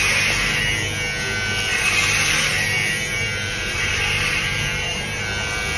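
Electric hair clippers running with a steady buzz as they trim hair at the side of the head, near the ear.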